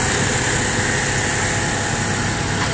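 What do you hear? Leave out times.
Steady mechanical hum and noise with no distinct events.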